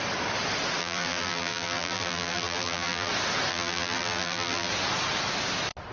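A steady, even hiss at one level that starts abruptly and cuts off suddenly about five and a half seconds in.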